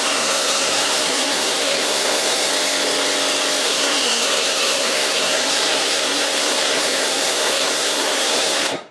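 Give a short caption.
Kärcher electric pressure washer.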